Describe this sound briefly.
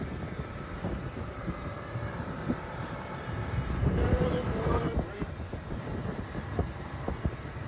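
Yamaha 200 outboard motor running as the boat travels at speed, with wind blowing across the microphone.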